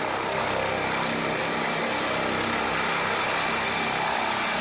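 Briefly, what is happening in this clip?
Helicopter running at take-off power as it lifts off the ground: a loud, steady engine and rotor noise with a thin high whine above it.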